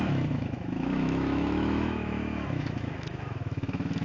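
ATV engine revving up and back down, then settling about three seconds in to a lower, rapidly pulsing putter.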